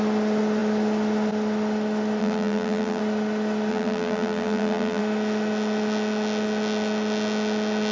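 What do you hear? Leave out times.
Spindle moulder spinning a large cornice profile cutter block free in the opening of a sacrificial fence: a loud, steady whine with several even tones.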